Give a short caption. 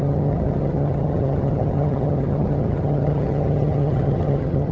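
Steady road and engine noise inside a car cruising at highway speed: tyre noise with a low, even hum.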